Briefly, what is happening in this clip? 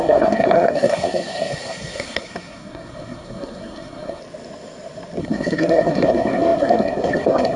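Scuba diver breathing through a regulator, heard underwater.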